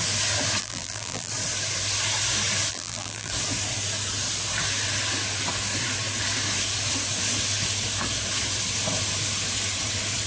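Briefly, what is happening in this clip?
Raw chicken pieces sizzling in hot oil with fried onions and spices in a nonstick pot, while a spatula stirs them and scrapes the pot with scattered clicks, browning the meat for biryani.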